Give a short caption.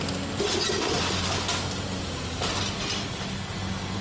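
Caterpillar excavator tearing into a building's timber roof structure.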